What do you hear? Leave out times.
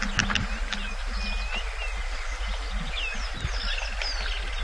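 Bush ambience of various wild birds calling in short whistles and chirps, over a steady faint high-pitched hum.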